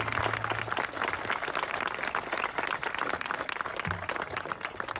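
Crowd applauding with dense, irregular hand claps as the last strummed acoustic guitar chord rings out and fades about a second in. A brief low hum sounds about four seconds in.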